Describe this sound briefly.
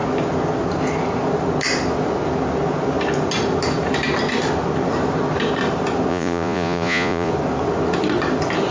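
Plastic Duplo bricks clicking and knocking against each other and on a wooden table as a toddler fits them onto a toy truck.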